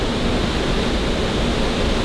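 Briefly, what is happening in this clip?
Steady roar of a large waterfall in heavy flow, its falling water an even rushing noise with no let-up.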